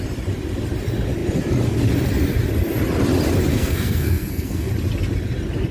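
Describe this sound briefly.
Aluminum coal gondola cars of a CN freight train rolling past at close range: a steady low rumble of steel wheels on the rails with clacks.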